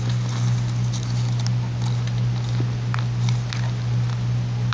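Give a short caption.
Hamsters scrabbling about a plastic-lined playpen.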